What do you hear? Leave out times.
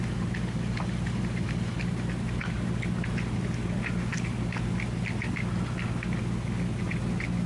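Two cats eating wet food from ceramic bowls: quick, irregular wet smacking and chewing clicks, over a steady low hum.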